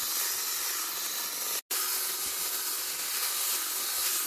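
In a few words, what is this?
hammer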